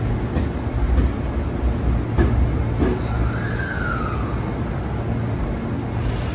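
Tobu Railway electric train rumbling steadily, with a few sharp clicks and a short high tone about three seconds in.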